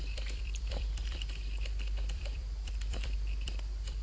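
Forest outdoor ambience: irregular light clicks and ticks, several a second, over a faint steady high-pitched hum and a constant low rumble.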